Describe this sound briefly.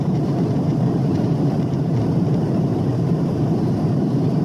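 Steady cabin noise inside an Airbus A340-300 climbing after takeoff: the deep, even drone of its four CFM56-5C turbofans and the rush of air along the fuselage, heard through the cabin wall.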